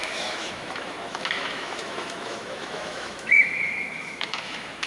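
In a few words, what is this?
whistle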